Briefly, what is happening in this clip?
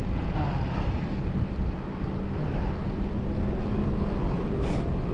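Steady low rumble with a droning hum.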